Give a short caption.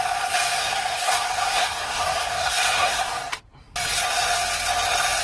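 Cordless drill spinning a wire wheel against the rusty steel of a car's rear wheel arch, scrubbing the rust back to clean metal. It runs in long bursts with a few short stops.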